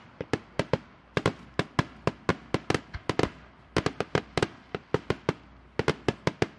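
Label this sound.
fireworks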